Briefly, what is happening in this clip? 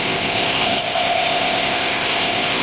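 Concrete mixer truck running steadily with its drum turning while it discharges wet concrete down the chute.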